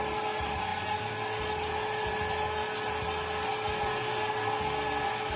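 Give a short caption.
YT315-Y hydraulic-feed HSS circular cold saw cutting through a round metal pipe, its blade running with a steady whine.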